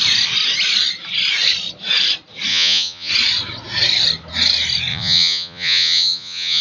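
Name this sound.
hill myna chick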